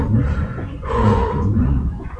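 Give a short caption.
A woman working a Gazelle glider in short core strokes.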